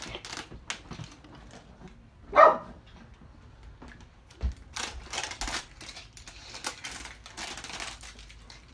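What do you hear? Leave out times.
Plastic wrapping crinkling and crackling in short spells as it is peeled and torn off an LOL Surprise ball.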